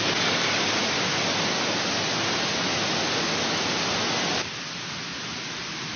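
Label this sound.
river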